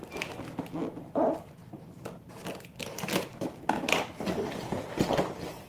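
Scissors snipping and scraping through the tape and cardboard at the end of a shipping box, in irregular short cuts, with rustling and knocks as the cardboard box is handled and lifted near the end.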